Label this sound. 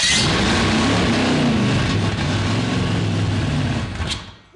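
car engine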